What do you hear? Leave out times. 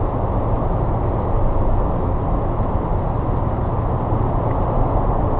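Steady high-pitched drone of a chorus of insects, over a constant low rushing noise.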